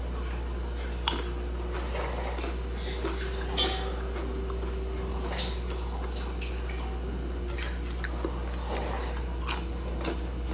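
Crunching and chewing of a crispy fried snack (bánh chiên giòn). Two sharp crunches about a second and a half and three and a half seconds in are followed by softer scattered chewing clicks, over a faint steady low hum.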